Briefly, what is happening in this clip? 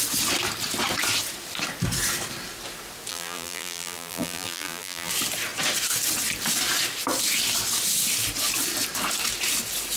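Gloved hands rubbing and patting seasoning into the skin of a raw whole duck on a wooden cutting board: irregular soft rubbing, patting and squishing.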